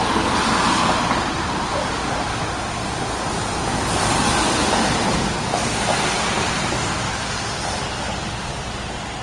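Thunderstorm wind and rain making a steady rushing noise that swells twice and eases off toward the end.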